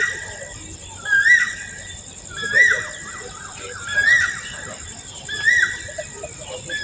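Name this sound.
bird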